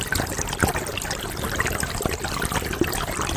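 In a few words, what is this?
river water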